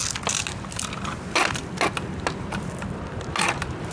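Razor Flash Rider 360 drift trike rolling on concrete: irregular sharp clicks and crackles over a steady low rumble, with a louder crack about one and a half seconds in.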